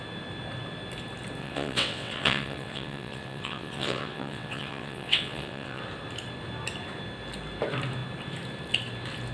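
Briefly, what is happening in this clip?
Eating by hand from a steel plate of rice, dal and fried small fish.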